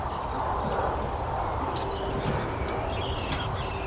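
Thin, high cheeping of nestling birds hidden in a tractor, short chirps scattered through, with dogs scuffling as they climb about on the tractor.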